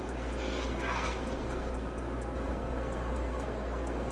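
Steady low background hum, with a short high-pitched call that falls in pitch about a second in.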